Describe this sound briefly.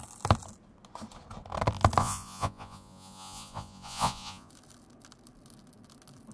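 A worn rubber outsole being gripped with pliers and torn away from the bottom of a leather ballet flat: a run of irregular ripping, peeling and scraping noises with sharp clicks.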